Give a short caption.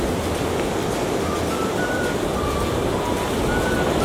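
Steady wash of ocean surf, with wind noise on the microphone.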